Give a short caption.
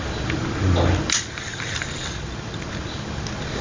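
Baitcasting reel handled in the hands.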